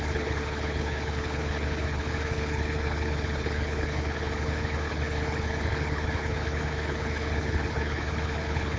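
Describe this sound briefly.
Rotax 914 turbocharged four-cylinder boxer aircraft engine, uncowled, running at idle just after being started, propeller turning.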